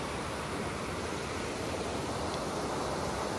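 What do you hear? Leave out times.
Creek in heavy flow pouring over a low rocky cascade below stone culvert arches: a steady rush of falling white water.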